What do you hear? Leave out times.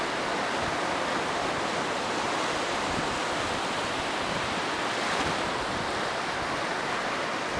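Small sea waves breaking and washing up over sand: a steady rush of surf.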